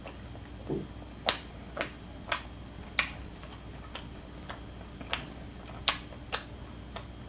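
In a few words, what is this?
mouth eating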